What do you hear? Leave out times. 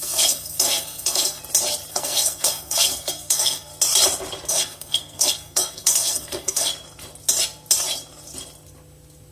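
Peanuts being stirred and tossed with a metal spatula in a hot metal kadai.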